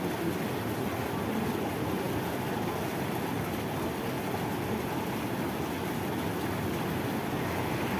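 Natural hot spring water gushing from a pipe and splashing down onto a bather and into the pool: a steady rush of water.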